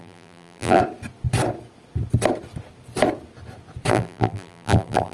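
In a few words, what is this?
knife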